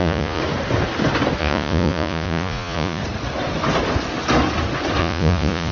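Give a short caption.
Heavy earthmoving machinery working rock: a low diesel rumble under irregular crunching and clattering.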